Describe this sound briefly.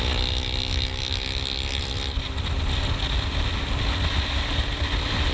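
KTM Duke 390's single-cylinder engine running at road speed under heavy wind rumble on the microphone.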